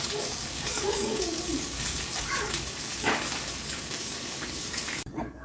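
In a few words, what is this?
frying food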